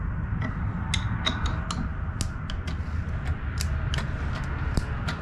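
A box wrench turning a Honda CA160 twin's crankshaft over by hand at the points plate while the plug is watched for spark. It makes scattered light metallic clicks at an uneven pace, with one sharper click about four and a half seconds in, over a low steady hum.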